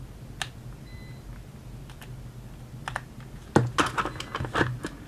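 Plastic clicks and knocks from an automatic insect sprayer's housing and mechanism being handled and fitted together. A few scattered clicks come first, then a quicker run of them in the last two seconds.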